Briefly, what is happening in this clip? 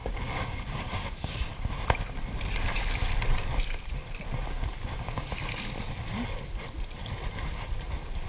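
Wind buffeting the microphone and small waves slapping against the side of a boat, rising and falling in gusts.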